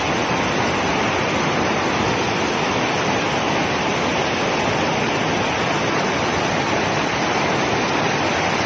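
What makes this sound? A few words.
floodwater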